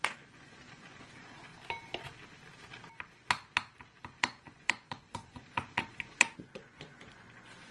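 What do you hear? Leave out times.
Kitchen prep sounds: knocks and clatters of a pot and a plastic salad spinner being handled.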